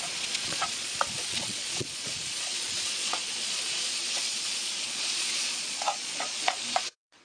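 Ground beef sizzling in a frying pan while a slotted spatula stirs it, its edge clicking and scraping against the pan. The sizzle cuts off suddenly about six and a half seconds in, leaving only a faint hiss.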